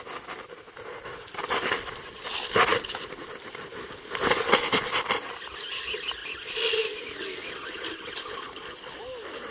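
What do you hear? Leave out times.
Irregular splashing and rustling as a large hooked steelhead is played at the surface and brought toward a landing net, with clothing brushing against the body-worn camera in bursts.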